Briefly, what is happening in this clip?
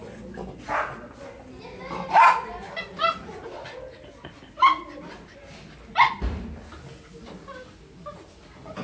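Two small shaggy dogs play-fighting.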